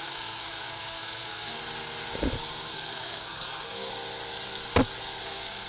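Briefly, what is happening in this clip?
High-pressure sewer jetter running steadily, its engine-driven pump jetting water down a blocked drain line through the hose.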